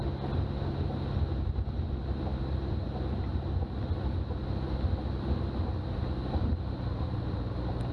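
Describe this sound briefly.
Toyota BJ40 Land Cruiser's diesel engine running steadily while driving, with low road and wind rumble.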